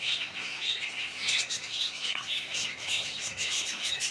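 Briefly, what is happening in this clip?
Fischer's lovebirds chirping and chattering non-stop, a dense stream of short, shrill high-pitched calls.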